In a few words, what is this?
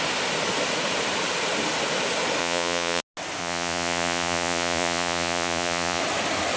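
stream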